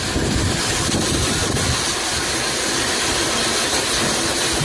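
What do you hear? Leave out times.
Narrow-gauge steam locomotives standing at the platform, steam hissing steadily over a low, uneven rumble.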